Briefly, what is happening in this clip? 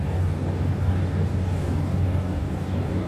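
Road traffic: a steady low engine hum.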